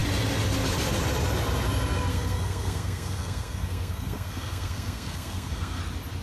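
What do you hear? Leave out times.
Union Pacific freight train passing close by: a steady rumble and clatter of hopper-car wheels on the rails.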